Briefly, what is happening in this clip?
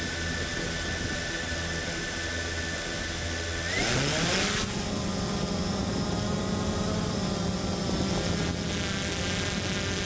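Blade 350 QX2 quadcopter's propellers and motors running at low speed on the ground.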